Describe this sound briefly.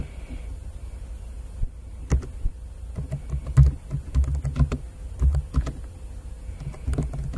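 Typing on a computer keyboard: a run of quick, irregular keystroke clicks with short pauses between bursts, over a steady high hiss.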